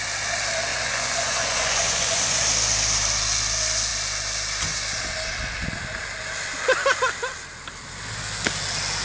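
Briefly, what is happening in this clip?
Puch G military off-roader driving around a concrete lot, its engine running with a note that swells and eases.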